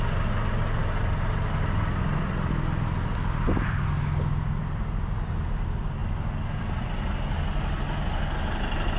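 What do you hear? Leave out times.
Volvo FH540 truck's 13-litre six-cylinder diesel running steadily.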